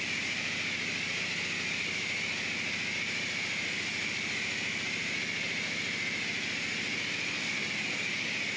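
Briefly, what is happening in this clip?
High-pressure water spray from a car wash bay wand running without a break: a loud, even hiss with a faint low pump hum beneath it.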